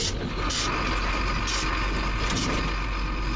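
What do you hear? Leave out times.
Heavy Chenglong truck's diesel engine running steadily, heard from inside the cab with road noise.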